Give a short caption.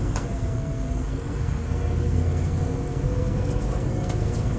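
Underfloor diesel engine of an ex-DSB IC2 railcar heard from inside the cabin as the train pulls away slowly: a steady low rumble with several held tones and a few light clicks. The engine is said to sound off, and the acceleration is sluggish.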